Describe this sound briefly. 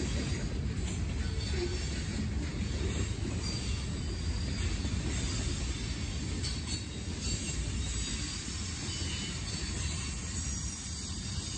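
Freight cars of a Norfolk Southern train rolling steadily past: boxcars, covered hoppers, tank cars and autoracks, with a continuous low rumble of steel wheels on rail. A high hiss and squeal from the wheels comes and goes over the rumble.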